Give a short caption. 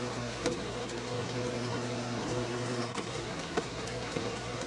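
Small metal lathe running at slow speed with a steady hum while a narrow parting blade takes very light cuts into the spinning metal billet, with a few sharp ticks from the cut.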